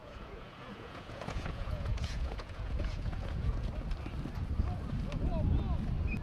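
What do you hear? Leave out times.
Football linemen engaging in a one-on-one blocking drill: cleats pounding the grass and short knocks of pads colliding, over a steady low rumble.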